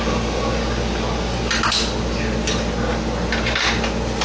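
A few short clicks and knocks as kitchen things are handled at the counter, three in all, spaced about two seconds apart, over a steady low hum.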